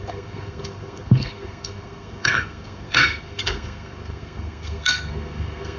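Metal spoon clinking against a ceramic bowl as curry is stirred and scooped: four or five sharp separate clinks, the loudest a little past the middle, after a duller knock about a second in.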